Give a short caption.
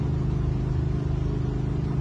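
Car engine and road noise heard from inside the cabin of an older car under way.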